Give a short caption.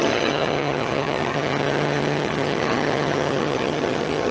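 Steady running noise of a ZK2130G/1300 CNC deep hole drilling machine, a constant mechanical hum with a few held tones under a broad rushing noise.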